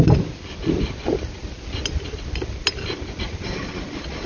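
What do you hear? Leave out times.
Machined metal air-rifle parts handled and fitted together: scattered light clicks and clinks of metal on metal.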